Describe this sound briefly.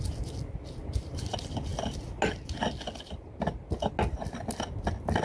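A stone pestle pounding and grinding shallots and herbs in a stone mortar: sharp knocks of stone on stone, a few much louder than the rest, with softer crunching and scraping between.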